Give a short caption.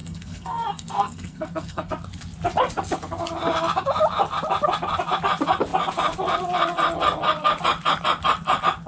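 A flock of hens clucking in a chicken coop, many short calls overlapping.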